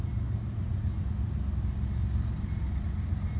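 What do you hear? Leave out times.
Freight train's autorack cars rolling past with a steady low rumble.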